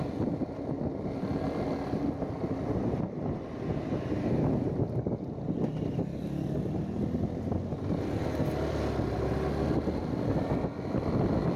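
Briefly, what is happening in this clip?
Motorcycle engine running on the move, its pitch rising and falling with the throttle.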